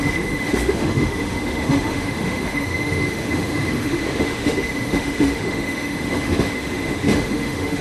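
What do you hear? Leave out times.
Passenger train running, heard from an open coach doorway.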